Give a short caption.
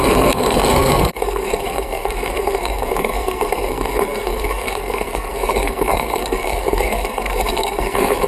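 Mountain bike riding noise on a dirt trail: wind rushing over the onboard camera's microphone, with the tyres and bike rattling over the rough ground.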